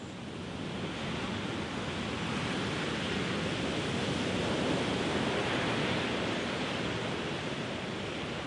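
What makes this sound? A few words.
ocean waves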